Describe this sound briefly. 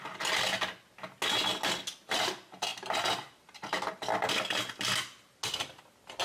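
Diecast metal toy trains rolling and clattering over a plastic toy engine shed's tracks and ramp. The sound comes in about seven short rattling runs, with pauses between them.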